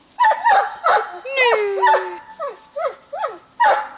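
A dog barking and yelping in a quick run of short calls, with one longer falling whine about halfway through.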